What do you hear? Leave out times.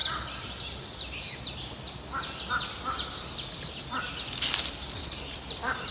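Forest birds calling and singing: many short high chirps throughout, and several runs of quick repeated calls at a lower pitch.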